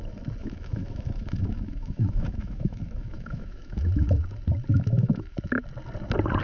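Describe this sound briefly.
Muffled underwater water noise from a diver swimming: a low, uneven rumble and gurgling, with a few sharp clicks.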